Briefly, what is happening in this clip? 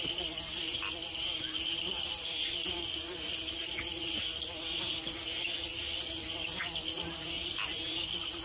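Rainforest insect chorus.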